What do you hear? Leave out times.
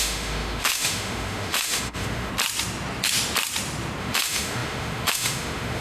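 WE-Tech AK gas-blowback airsoft rifle on green gas firing single shots, each a sharp crack of the gas blast and bolt cycling.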